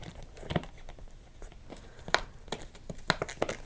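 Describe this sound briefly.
Clear plastic sleeves holding packs of scrapbook paper crinkling and rustling as a hand flips through them, with irregular sharp crackles throughout.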